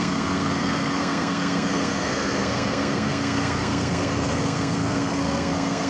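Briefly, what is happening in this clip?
Road traffic on a busy hill road.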